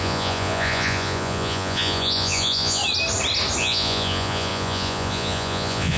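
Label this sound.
bird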